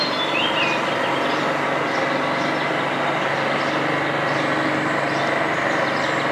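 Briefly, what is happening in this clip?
A motor engine running steadily at a constant pitch, slowly growing a little louder.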